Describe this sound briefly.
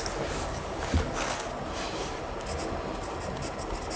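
Pen writing on paper in a notebook: light scratching strokes over steady room tone.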